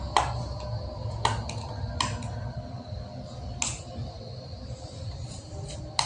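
Sharp plastic clicks and taps from a small loose-powder jar and its lid being handled and opened, about five of them spread irregularly, over a steady low hum.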